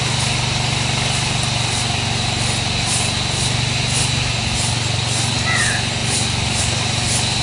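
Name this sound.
hum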